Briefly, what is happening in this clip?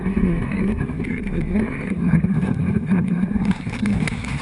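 Water rushing and spraying around a kneeboard towed at speed, picked up by a GoPro HD Hero 2 in its waterproof housing mounted on the board, with a steady low rumble.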